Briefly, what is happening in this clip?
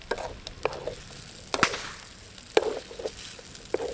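Chopped frog meat sizzling in hot oil in a steel wok, with a spatula scraping and knocking against the pan as it is stirred. The sizzle is loud and steady.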